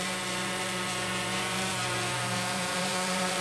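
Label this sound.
quadcopter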